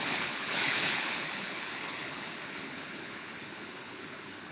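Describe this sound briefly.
Small jet turbine engine on a jet-powered buggy running with a high whine.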